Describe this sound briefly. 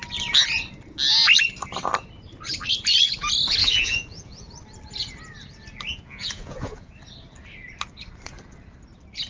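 A flock of house crows cawing on and off, with harsh calls coming in clusters.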